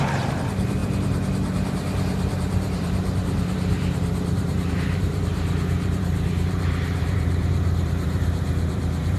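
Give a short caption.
Light-aircraft piston engine and propeller running steadily.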